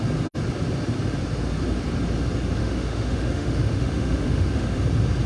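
Steady car-interior rumble and hiss, engine, road and heater-blower noise heard from inside the cabin, cutting out for an instant about half a second in.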